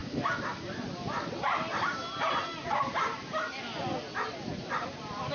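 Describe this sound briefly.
A dog barking repeatedly in short, sharp barks, scattered through the whole stretch.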